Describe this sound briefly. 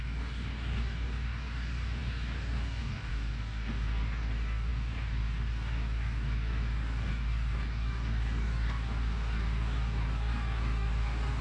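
New Holland tractor's diesel engine running steadily as it drives up pulling a loaded sugarcane wagon.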